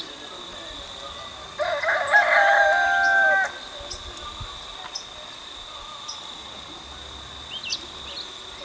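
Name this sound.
rooster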